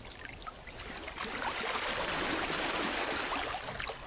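Water sloshing and washing around wading boots in a shallow tidal rock pool, a steady wash that swells about one and a half seconds in, with rain falling on the water.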